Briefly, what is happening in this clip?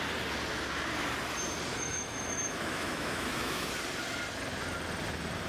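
Steady city street traffic on a wet road, cars and trams passing.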